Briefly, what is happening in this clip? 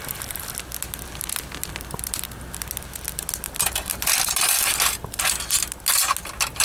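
Wood campfire crackling under an iron frying pan while the hamburger stew simmers and bubbles in its sauce.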